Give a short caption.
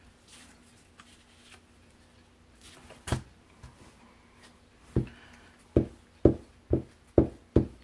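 Glue stick rubbed in short strokes over a small paper scrap lying on a book page on the craft table.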